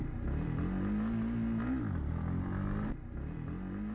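Yamaha MT-15's 155 cc single-cylinder engine revving up hard, holding high revs, then dropping off as the throttle closes, twice, with a sudden cut between the two, during a wheelie attempt.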